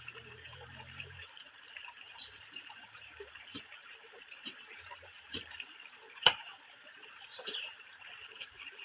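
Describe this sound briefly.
Running water flowing steadily.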